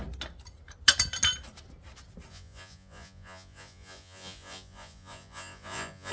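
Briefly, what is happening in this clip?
Scattered knocks and metal clanks from handling a stepladder and pipe wrenches on a steel gas pipe.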